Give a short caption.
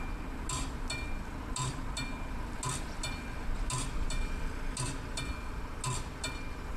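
Level-crossing warning bell, the classic mechanical striker bell of an AŽD 71 crossing, striking in an even, steady rhythm, each stroke ringing briefly, as the crossing signals that a train is coming.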